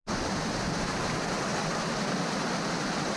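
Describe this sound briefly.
Shallow rocky mountain creek rushing steadily over stones and small riffles.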